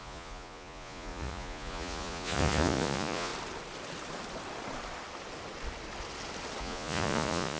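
Sea surf washing and splashing through the gaps between granite jetty boulders close by, a steady rush with two louder surges about four and a half seconds apart.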